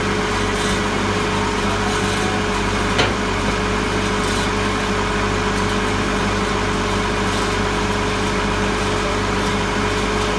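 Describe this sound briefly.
Tractor engine idling steadily.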